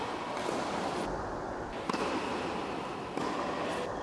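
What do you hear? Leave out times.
Tennis ball struck by a racket on an indoor hard court: a few sharp, separate hits that echo in a large hall.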